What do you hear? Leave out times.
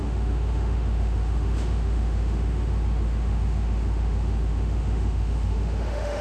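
2023 Camaro LT1's 6.2-litre V8 idling steadily through a Corsa exhaust, a deep, even low rumble.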